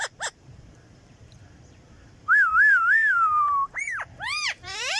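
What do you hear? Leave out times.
Rose-ringed parakeets whistling and chattering: a string of short whistled calls, some held, some wavering or gliding up and down in pitch.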